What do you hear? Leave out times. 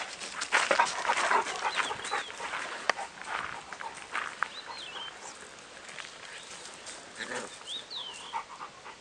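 Two puppies play-fighting on gravel: paws scuffling and crunching the stones, with panting and a few short high squeaks.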